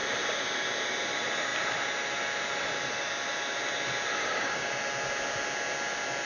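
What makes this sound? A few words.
heat gun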